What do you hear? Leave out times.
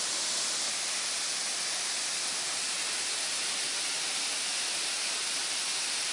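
A tall waterfall making a steady rush of falling water, with no break or change.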